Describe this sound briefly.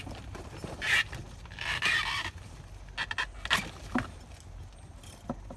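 Rustling of leaves and stalks with irregular crisp snaps and crunches as young elephant ear (bon) shoots are cut with a machete and pulled by hand.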